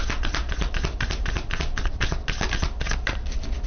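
A tarot deck being shuffled by hand before a card is drawn: a rapid run of crisp card clicks and snaps that thins out shortly before the end.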